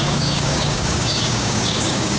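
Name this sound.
birds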